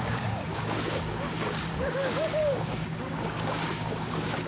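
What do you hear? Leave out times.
An elephant wading through shallow floodwater, the water sloshing and splashing around its legs with each step, over a steady low hum.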